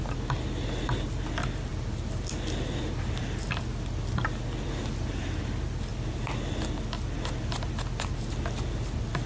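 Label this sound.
pipette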